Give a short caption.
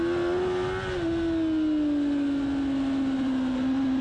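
Kawasaki ZX-10R superbike engine at racing revs heard onboard: its pitch falls as the bike slows for corners, climbs again under acceleration with a couple of quick gear changes, and holds steady through long fast stretches. Wind rush runs under it.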